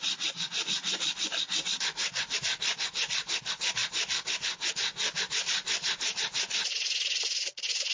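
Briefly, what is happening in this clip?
A block of dried skipjack tuna (katsuobushi) sanded by hand on sandpaper: fast, rhythmic rasping, stroke after stroke.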